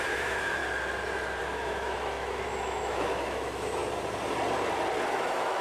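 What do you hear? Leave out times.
Reciprocating saw cutting through the steel roof pillar of a car body shell.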